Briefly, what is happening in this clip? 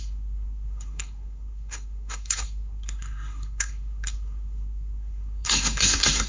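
Typewriter being typed on, its typebars striking the paper in quick runs of keystrokes separated by short pauses.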